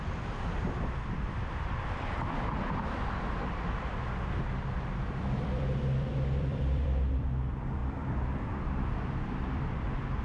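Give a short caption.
City road traffic: a steady low rumble of motor vehicles.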